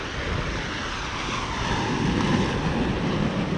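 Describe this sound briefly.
Ocean surf washing against a rock breakwater, a steady rush of water, with wind buffeting the microphone.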